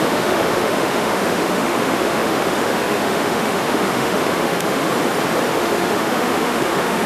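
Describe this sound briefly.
Steady, even rushing noise of an underground subway station with no train on the platform tracks.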